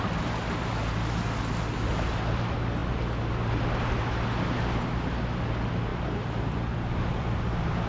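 Steady rushing of floodwater, with a low, steady engine hum underneath.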